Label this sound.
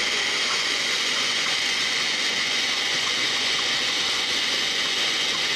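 rotary tool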